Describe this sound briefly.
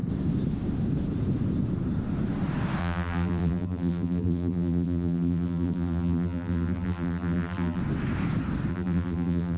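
Steady low rumble of road and wind noise from a car driving along.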